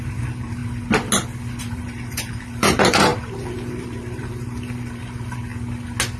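A few sharp clicks and light knocks from hands handling craft materials on a wooden table while a fabric bow is tied. The loudest cluster comes about halfway through, over a steady low electrical hum.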